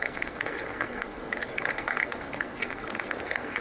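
Maple syrup being stirred with a mixing tool in a small plastic cup: faint, irregular clicking and ticking of the tool on the plastic, several small clicks a second.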